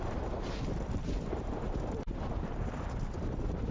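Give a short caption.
Wind buffeting a camera microphone: a loud, even rushing rumble with no clear pitch.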